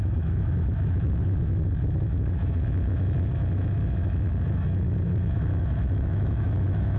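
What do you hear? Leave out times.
5.0-litre inboard racing engine of a hydroplane running steadily under way, heard loud from the cockpit.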